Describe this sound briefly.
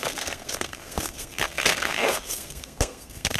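Hands crushing soft blocks of gym chalk and cornstarch: a dense run of crunching and crumbling.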